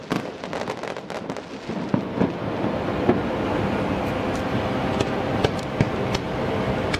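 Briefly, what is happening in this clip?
Aerial fireworks shells bursting.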